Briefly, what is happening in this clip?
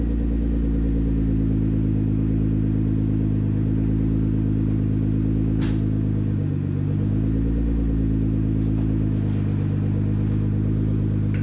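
Nissan GT-R's twin-turbo V6 running at a steady idle through an aftermarket exhaust in its first minutes after a cold start. The engine note dips and rises briefly a few times as the car is driven off.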